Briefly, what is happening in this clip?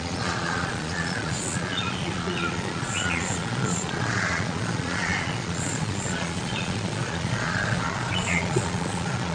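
Birds calling outdoors: crows cawing repeatedly, with small birds chirping in short high notes, over a low steady hum.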